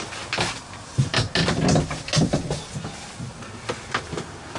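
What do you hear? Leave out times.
Irregular knocks and clunks of wooden cabin doors and woodwork being handled in a small yacht cabin.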